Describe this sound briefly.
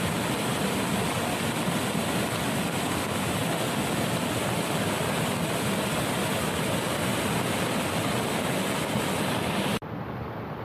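Muddy flash-flood water rushing in a torrent down a steep channel: a loud, steady, churning rush of water.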